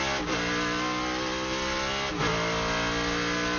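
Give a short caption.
A GTO-class Chevrolet Nova race car's V8, heard loud from inside the cockpit at racing speed. It revs up hard on the straights and falls back under braking for the corners, with abrupt breaks in the note at the gear changes.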